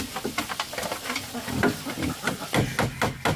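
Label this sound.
hammer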